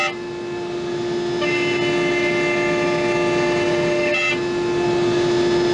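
Router motor running steadily at high speed while cutting wood, with a constant whine and higher tones that shift abruptly every second or two as the cut changes.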